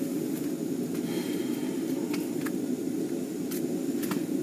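Steady low rushing noise, with a few faint light clicks near the end.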